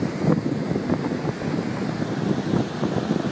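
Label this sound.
mudslide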